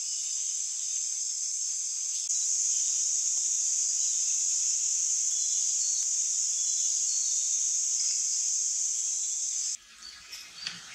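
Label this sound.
insects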